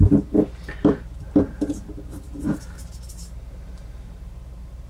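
Thin metal pry tool scraping and clicking against the plastic housing of an Ecobee smart sensor as it is worked into a notch to pry the case open: a few light, separate scrapes and clicks over the first three seconds.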